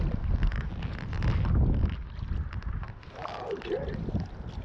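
Wind buffeting the body-mounted microphone with a low rumble, over the rush of shallow river water around the wading angler's legs, with scattered clicks and rustles from handling the landing net.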